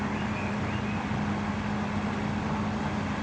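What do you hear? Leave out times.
Steady outdoor background: a constant low mechanical hum over an even wash of noise, with faint short high chirps scattered through.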